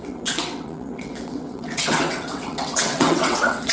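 Water splashing and sloshing as a Hilaire's toad-headed turtle scrambles with its legs at the edge of its pool, starting about halfway through in irregular bursts.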